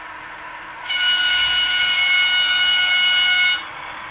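The sound decoder of an HO-scale FS E444 electric locomotive model sounding its horn. It is one steady chord of several pitches that starts about a second in, lasts about two and a half seconds and cuts off sharply, over a faint steady hiss.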